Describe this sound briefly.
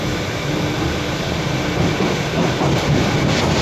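Paris Métro MF77 train heard from inside the passenger car, running in a tunnel.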